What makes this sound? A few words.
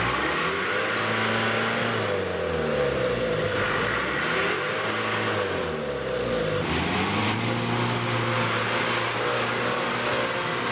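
truck engine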